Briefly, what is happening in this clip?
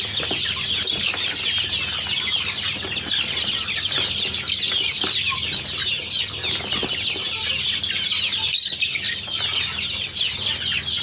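Flock of young chickens peeping nonstop, many high chirps overlapping into a dense chatter.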